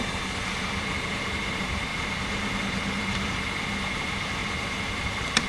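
Diesel engine of a mini excavator idling steadily, with a single sharp click about five and a half seconds in.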